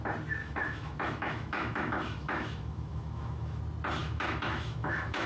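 Chalk tapping and scraping on a chalkboard as a line of words is written: a quick run of short strokes, a pause of about a second and a half in the middle, then more strokes.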